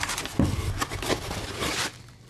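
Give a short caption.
Cardboard shipping box being opened and handled by hand: packing paper crinkling and cardboard flaps rustling.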